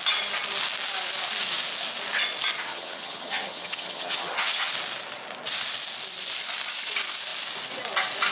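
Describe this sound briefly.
Wagyu beef tenderloin sizzling on a hot teppanyaki steel griddle, its fat rendering out: a steady frying hiss with scattered pops and spits. The sizzle dips briefly.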